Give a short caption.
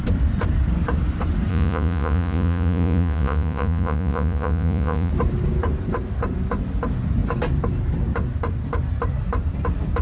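Busy street ambience with a steady low traffic rumble.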